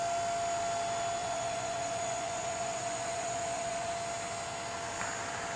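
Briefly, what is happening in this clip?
Dump trailer's electric hydraulic pump motor running with a steady whine while the bed is tipped to unload topsoil.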